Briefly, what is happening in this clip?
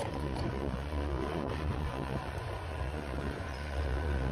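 Riding noise from a bike on a street.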